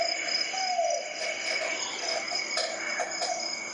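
A recorded mother owl's call played from a phone speaker: a steady high hiss with short falling notes about once a second.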